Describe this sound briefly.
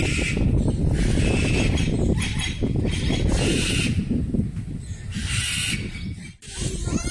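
Parrots squawking.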